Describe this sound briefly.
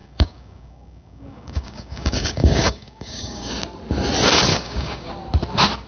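Irregular rustling and shuffling noises with a few sharp clicks or knocks.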